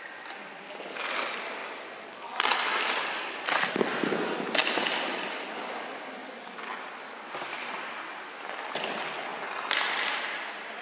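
Hockey skate blades scraping and carving across ice in repeated hissing bursts, with a few sharp knocks of puck and stick.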